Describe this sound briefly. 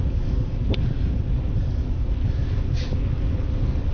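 Wind buffeting the microphone of a camera moving along a road: a steady low rumble, with a couple of faint ticks.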